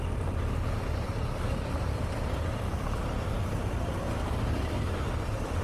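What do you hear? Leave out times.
Motorcycle engine running at low speed as the bike rolls along, a steady low rumble.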